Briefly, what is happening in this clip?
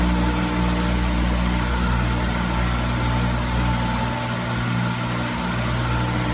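A steady low mechanical drone with several constant tones over it, dipping briefly now and then but otherwise unchanging; no thunder is heard.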